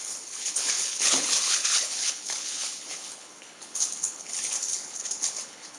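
Clear plastic wrapping crinkling and rustling as it is pulled off small bike lights by hand, with irregular sharp crackles.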